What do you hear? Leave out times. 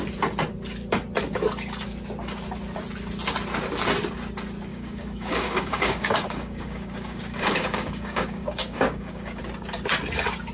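Irregular splashes and patter of bathing water, scooped from a plastic bucket and poured over the body.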